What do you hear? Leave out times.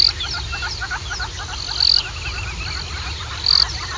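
Frogs and birds calling at a pond.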